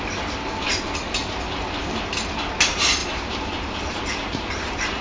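Tailor's scissors cutting through a length of plain cloth: irregular sharp metallic snips as the blades close, loudest a little past two and a half seconds in.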